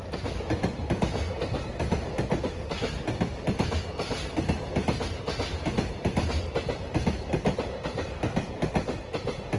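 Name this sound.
freight train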